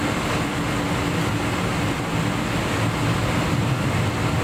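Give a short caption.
Cabin sound of a Boeing 777-200ER taxiing, its Rolls-Royce Trent 892 engines running at low thrust: a steady hum over a low rumble.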